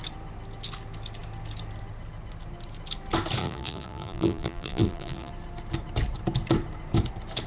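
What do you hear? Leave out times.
Hard plastic parts of a Revenge of the Fallen Optimus Prime action figure clicking and clacking as they are handled and pushed to peg into place.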